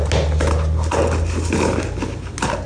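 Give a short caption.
Dry rice rustling and crunching as it is pressed into a fuzzy sock stretched over a plastic cup, with irregular sharp clicks of the grains and of rice dropping into a stainless steel mixing bowl.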